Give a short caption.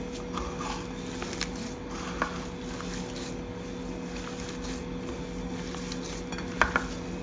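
Hands kneading a mashed potato, corn and breadcrumb mixture in a ceramic bowl: faint soft mixing with a few light knocks against the bowl, over a steady hum.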